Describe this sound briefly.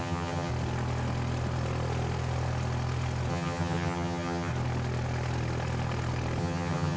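Cessna 172's piston engine and propeller running steadily, heard from inside the cabin.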